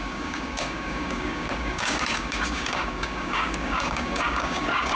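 Small plastic clicks and scrapes of a USB cable plug being fitted into a laptop's USB port and the cables being handled: a couple of single clicks first, a cluster about two seconds in, then a busier run of clicks and rubbing near the end.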